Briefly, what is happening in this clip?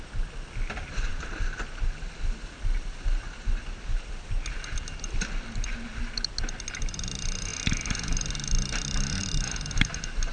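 Wind buffeting the microphone and water slapping against a drifting small boat's hull, with the faint gear whir and clicks of a spinning reel being cranked.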